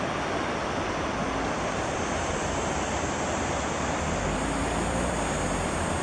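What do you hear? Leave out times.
Steady rush of river water running over rocks in shallow rapids.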